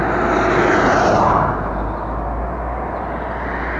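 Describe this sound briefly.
Two road vehicles pass close by on the road. Each one's tyre and engine noise swells up and fades away.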